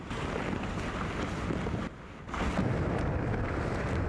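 Wind buffeting the microphone over water rushing and splashing against a small sailing trimaran's hulls as it drives through choppy waves. The noise drops briefly about two seconds in, then comes back louder.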